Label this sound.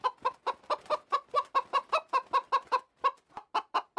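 chicken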